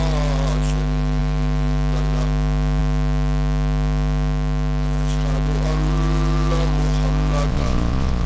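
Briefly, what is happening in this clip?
Loud, steady mains hum and buzz that covers everything else. A man's voice comes through it faintly in short stretches.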